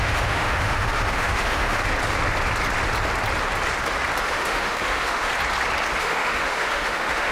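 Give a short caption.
Audience applauding steadily and continuously.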